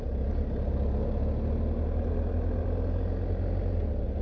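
BMW GS Adventure's boxer-twin engine running steadily at low road speed, heard from the rider's seat over a constant rush of wind and road noise.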